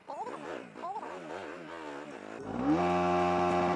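Bajaj Pulsar NS200 single-cylinder engine running while riding, its pitch rising and falling unevenly with the throttle, then climbing about two and a half seconds in and holding a steady, louder high note.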